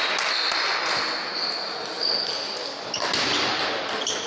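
Table tennis ball ticking: several quick bounces in the first second. After a pause there are sharp hits of ball on bat and table about three seconds in as a rally starts, with the echo of a large sports hall.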